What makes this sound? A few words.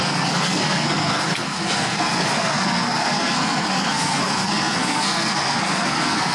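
vehicle engine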